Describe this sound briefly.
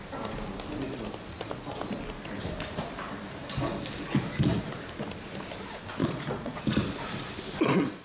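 Room sound of a hall with faint, indistinct voices talking away from the microphone and scattered small clicks and knocks.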